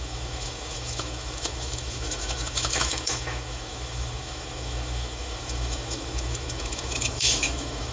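Scissors snipping through grosgrain ribbon, trimming the ends of a bow: faint snips and ribbon rustle, with a sharp click about three seconds in and a louder one near the end, over a steady low hum.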